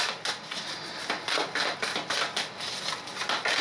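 A deck of oracle cards shuffled and handled by hand: cards slapping and sliding against one another in a run of quick, irregular clicks.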